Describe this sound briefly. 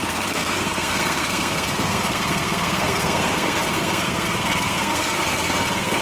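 Small engine of a Chinese mini excavator running steadily as the machine drives forward on its rubber tracks.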